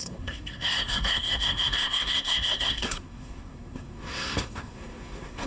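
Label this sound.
hacksaw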